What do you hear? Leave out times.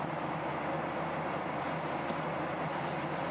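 Steady cabin noise of a jet airliner climbing out: engine and rushing-air noise as an even, unbroken rush with a low hum beneath it.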